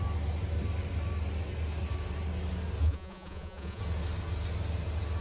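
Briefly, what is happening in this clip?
Pickup truck's engine idling, a steady low rumble.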